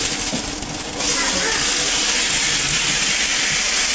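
Food frying in a pan, a steady sizzle.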